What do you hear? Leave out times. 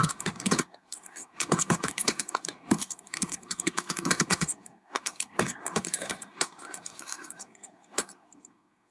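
Typing on a computer keyboard: quick runs of key clicks broken by short pauses.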